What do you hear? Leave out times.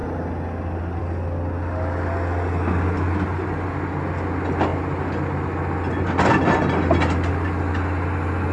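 Kato HD700VII crawler excavator's diesel engine running steadily.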